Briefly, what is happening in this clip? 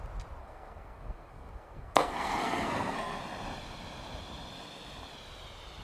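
A decades-old pyrotechnic red distress hand flare being readied and lit: a few sharp clicks.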